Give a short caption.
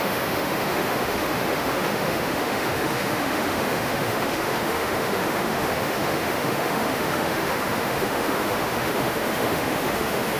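A river rushing over rocks, a steady even rush of flowing water.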